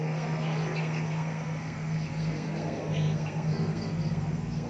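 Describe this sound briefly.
Village chicken chicks peeping in many short, high chirps.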